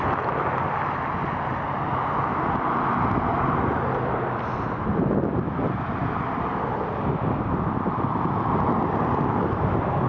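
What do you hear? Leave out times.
Classic and vintage cars driving past one after another, engines running at low speed with tyre noise.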